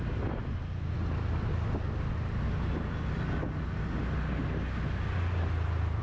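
Motorcycle on the move: wind rushing over the microphone over a steady low engine and road rumble, which grows stronger about five seconds in.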